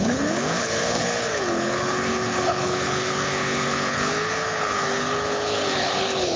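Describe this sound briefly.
A Holden Commodore's LS1 V8 rumbles at low revs.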